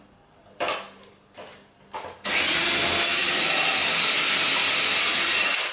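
Cordless drill driving a 4-1/4 inch hole saw through the ceiling, cutting a hole for a recessed pot light: a loud, steady grinding cut with a motor whine that starts about two and a half seconds in, runs about three and a half seconds and stops just before the end.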